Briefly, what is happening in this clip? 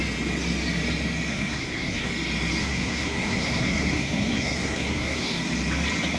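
A calf eating from a wooden feed trough: faint, scattered soft clicks and crunches of feed over a steady hiss, with a constant high-pitched drone throughout.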